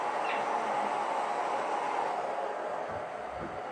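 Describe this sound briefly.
Twister handheld hair dryer blowing with a steady rushing hiss.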